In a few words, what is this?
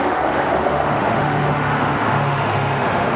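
traffic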